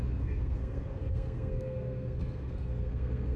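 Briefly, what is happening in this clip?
Cabin sound of a 2005 New Flyer DE40LF diesel-electric hybrid bus driving: a steady low rumble from the drivetrain and road, with a whine that rises and falls slightly and occasional rattles.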